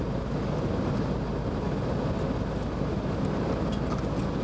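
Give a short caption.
Steady engine drone and road noise heard from inside a moving tour bus.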